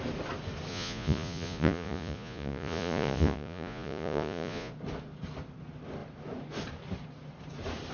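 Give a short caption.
Irregular rubbing, rustling and soft knocks of a person in a plastic raincoat moving about against an inflated vinyl pool, with a few sharp clicks and a faint steady low hum underneath.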